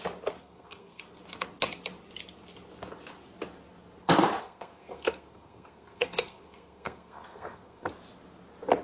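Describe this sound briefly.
Hand tools working on metal: a socket wrench and extension clicking and knocking while bolts are undone under a jet boat's pump. Scattered taps.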